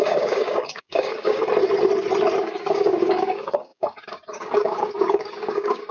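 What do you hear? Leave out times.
Canned royal milk tea poured into a tall glass mug: a long continuous splashing pour in three runs, one for each can, with short breaks between them. Before the pouring comes a run of sharp clicks and knocks.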